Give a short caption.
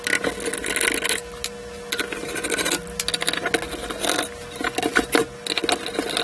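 Small clicks, scrapes and rustles of hands working plastic wire-harness connectors and a circuit board, as the connectors are unplugged and the board is lifted off.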